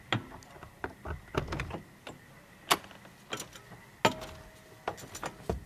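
A run of irregular knocks and clicks from a truck camper's entry door being worked open and someone moving on its entry steps. The loudest knocks come about halfway through, one of them ringing briefly.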